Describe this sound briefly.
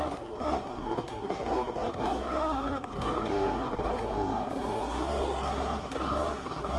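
Motorcycle engine running under way, its pitch rising and falling several times as the throttle is opened and eased off.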